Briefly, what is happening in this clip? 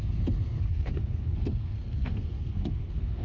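Heavy rain on a moving car, heard from inside the cabin: many small raindrop taps on the windshield and roof over a steady low road rumble. The rumble eases briefly.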